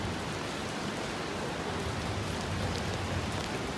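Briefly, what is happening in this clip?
Heavy rain falling steadily, a dense even hiss with scattered ticks of individual drops.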